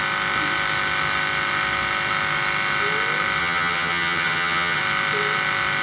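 A large pot of chicken feet in water at a rolling boil, under a steady buzzing hum that does not change.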